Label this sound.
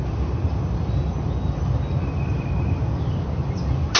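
air rifle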